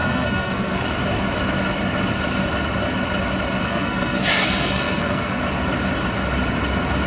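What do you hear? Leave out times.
Volvo FH16 heavy truck's 16-litre straight-six diesel engine running steadily.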